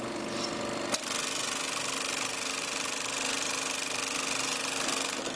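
Fast, steady mechanical clatter of a running film mechanism, with one sharp click about half a second in.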